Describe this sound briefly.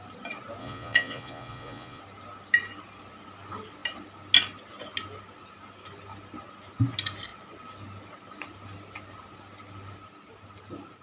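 Close, wet chewing of cilor and egg macaroni, with a metal spoon clinking and scraping on a ceramic plate in a dozen or so sharp clicks.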